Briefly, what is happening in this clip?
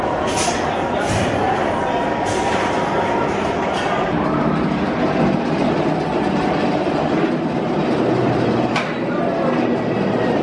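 Bolliger & Mabillard inverted coaster train running on its steel track, mixed with the chatter of people.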